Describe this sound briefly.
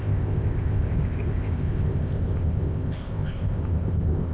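A steady, high-pitched insect chorus.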